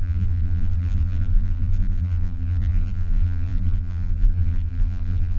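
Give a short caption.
Jeep Patriot driving along a wet dirt trail: a steady low rumble of engine and tyres.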